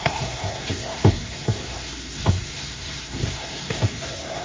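Sliced onion and red capsicum sizzling in oil in a metal wok while a wooden spatula stirs them, scraping across the pan and knocking against it several times.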